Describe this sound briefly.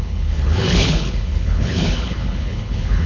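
A newly built 377-cubic-inch Clevor V8 running on an engine dyno during break-in.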